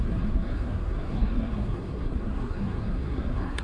THSR Hsinchu Station, Zhubei City - Walking at the station
Walking at the station